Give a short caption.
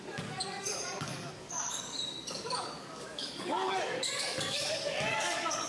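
Basketball being dribbled and bounced on a hardwood gym floor, with players and spectators shouting and calling out throughout, echoing in a large gym.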